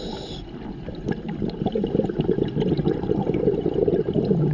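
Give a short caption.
Scuba breathing through a regulator underwater.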